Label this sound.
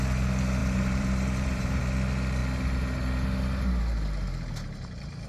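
tractor engine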